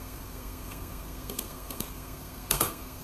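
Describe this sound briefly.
Computer keyboard keystrokes: a few scattered key presses.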